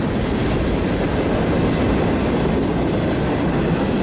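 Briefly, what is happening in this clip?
CSX freight train's cars rolling steadily past a grade crossing: a continuous rumble and clatter of steel wheels on the rails.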